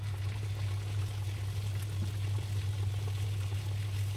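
Minced pork sizzling in a frying pan as it is stirred, a steady even hiss over a constant low hum.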